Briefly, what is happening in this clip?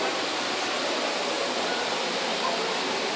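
Steady rushing of falling water, like an artificial waterfall in a planted enclosure, with indistinct voices murmuring in the background.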